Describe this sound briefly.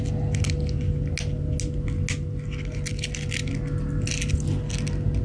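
A small clear plastic keychain case handled in the fingers.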